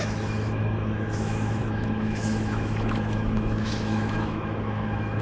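Steady low engine hum at an even, unchanging pitch, with a few faint brief swishes over it.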